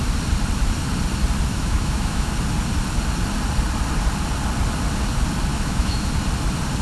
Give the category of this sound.
Soundscapes > Nature